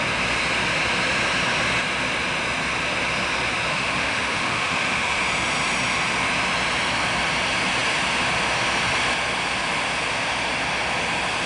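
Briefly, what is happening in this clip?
Airbus A320-214's two CFM56-5B turbofan engines running at low taxi power as the jet rolls toward the camera: a steady, loud rushing whine, strongest in a high hissing band.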